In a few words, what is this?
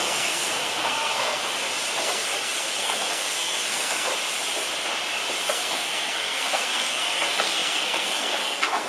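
freight train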